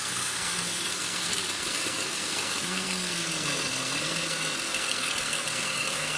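Mercedes-Benz C-Class 3.0-litre naturally aspirated V6 petrol engine idling steadily. It is running during an automatic transmission fluid flush of the 722.9 seven-speed gearbox, so that the gearbox pump pushes out the old fluid.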